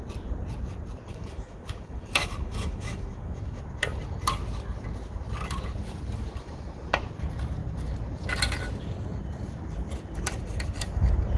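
A flat metal scraper and gloved hands working in an opened diesel intake manifold caked with EGR soot and oil. There are a handful of sharp metal clicks and taps at irregular moments over quiet scraping and rubbing.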